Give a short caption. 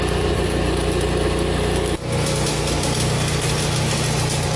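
Small engine running steadily with a droning hum. Its character shifts abruptly several times.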